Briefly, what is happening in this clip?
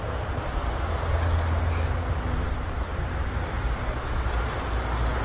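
Loud, steady roar of an easyJet Airbus A320-family jet airliner's engines as it rolls along the runway, the sound heaviest in the low rumble.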